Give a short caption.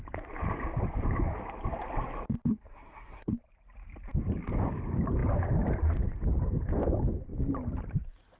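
Swimming-pool water heard through a submerged camera: muffled churning and knocking with irregular surges as swimmers move.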